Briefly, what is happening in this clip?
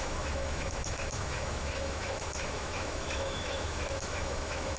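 Computer mouse clicking, single and paired clicks at irregular intervals, as components are placed one by one. A faint steady hum lies under it.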